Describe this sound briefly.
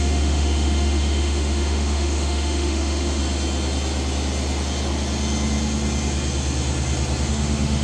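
Dual-action polisher with a foam pad running steadily while it is worked across car paint with polish: a constant low hum that swells a little now and then.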